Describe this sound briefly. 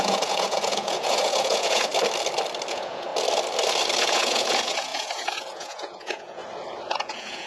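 Electric cement mixer drum turning with concrete mix tumbling inside: a gritty rattle and scrape with many sharp clicks of stones.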